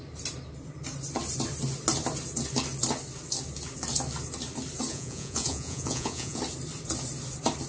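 A steel spoon stirs and scrapes dry barnyard millet grains around a stainless steel kadai, making irregular light scraping and clinking from about half a second in, with one sharper clink midway. A low steady hum runs underneath.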